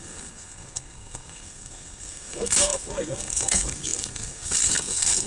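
Twigs and leafy branches rustling and cracking close to the microphone as someone pushes through undergrowth. There are two sharp cracks about three and four seconds in, then a run of lighter crackles.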